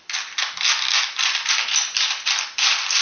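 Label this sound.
lego pieces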